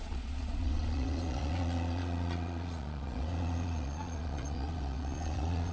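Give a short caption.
CAT D6R XL bulldozer's diesel engine working under load.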